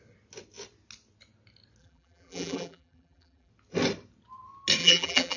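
Close-up eating sounds over a plate of sausages and mashed potato. A few small clicks and short wet mouth noises come first, then a denser run of quick smacking and scraping near the end.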